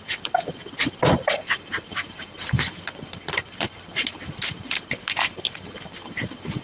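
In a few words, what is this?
puppies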